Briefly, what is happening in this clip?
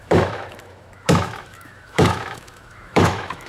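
Schrade Bolo machete chopping into a standing tree trunk.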